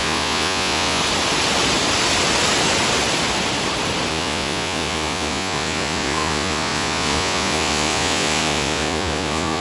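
Ocean surf: waves breaking and washing in the shallows, a steady rush of water.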